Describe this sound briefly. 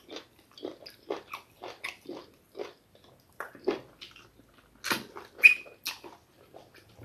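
A person chewing and biting meat off small bones, with crisp crunches.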